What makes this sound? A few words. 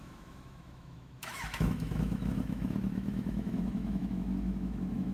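motorcycle exhaust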